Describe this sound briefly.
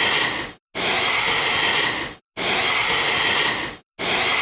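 A series of animal sounds.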